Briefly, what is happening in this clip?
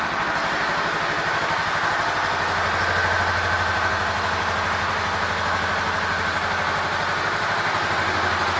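2019 Honda Rebel 500's 471 cc parallel-twin engine is started after a single click.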